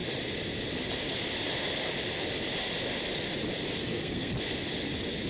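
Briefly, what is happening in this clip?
Wind rushing over an action camera's microphone on a moving vehicle, with engine and road noise underneath.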